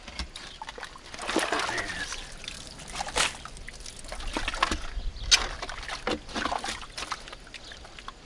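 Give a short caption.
Gloved hands and a small plastic scoop working through muddy water in a flooded privy pit: irregular sloshing, squelching and trickling, with scattered sharp clicks and knocks.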